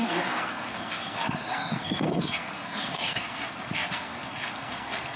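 Yorkshire terrier puppies and a small white dog play-fighting, with short vocalizing from the dogs that is loudest about two seconds in.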